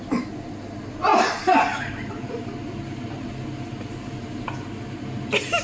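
A person coughing hard, two loud explosive bursts in quick succession about a second in, a cough that sounds like sneezing.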